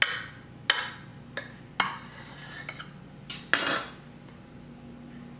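Kitchen knife slicing through a pound cake on a plate: about four sharp knocks of the blade against the plate, several followed by a brief rasp of the knife sawing through the cake.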